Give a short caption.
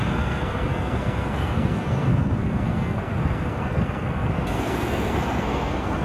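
Steady road traffic noise.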